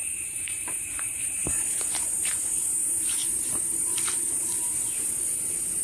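Steady high-pitched insect chirring, with a few faint clicks over it.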